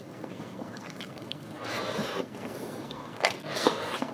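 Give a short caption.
Eating sounds of two people eating fried rice and chilli chicken by hand: chewing and wet mouth clicks.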